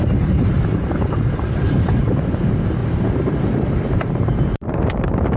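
Heavy wind buffeting the microphone of a rider on a moving petrol scooter, a dense low rumble of wind and road noise, broken by a short dropout a little under four and a half seconds in.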